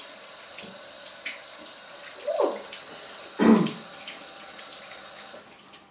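Kitchen tap running steadily into a sink, turned off near the end. Two short, louder noises come in the middle, the second the loudest.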